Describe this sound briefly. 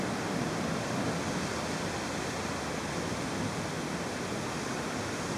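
Steady hiss of a heavy downpour during a thunderstorm, even throughout, with no distinct hailstone impacts or thunderclaps.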